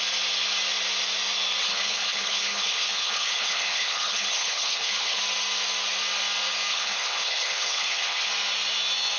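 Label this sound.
angle grinder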